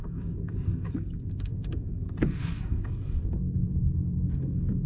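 Low rumble of water and motion around a fishing kayak, with scattered light clicks of rod and tackle being handled. A steady low hum gets stronger about three and a half seconds in.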